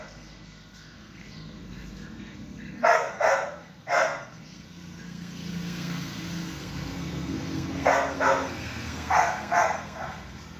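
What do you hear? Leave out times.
Golden retriever puppy barking in short, sharp barks in groups of one to four, about two dozen in all.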